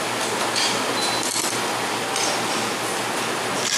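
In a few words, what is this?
camera shutter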